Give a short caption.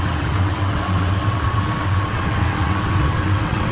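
Monster truck engine running with a steady deep drone, with a few brief loud bursts along the way.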